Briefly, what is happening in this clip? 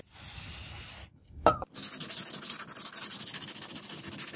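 Small handheld sharpening stone rubbed back and forth along the edge of a steel knife blade held in a vise, a steady scraping with quick even strokes.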